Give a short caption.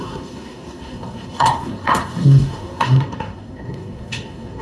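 Tableware handled at a table.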